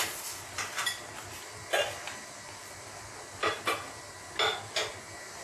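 Cooking spoon clinking and knocking against the side of a stainless steel pot while stirring chunks of vegetables in broth, about eight irregular strikes.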